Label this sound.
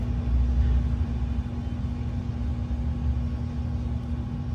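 background rumble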